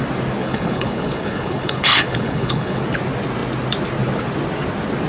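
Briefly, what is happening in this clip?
Biting and chewing small green grape-like fruit: scattered sharp wet clicks.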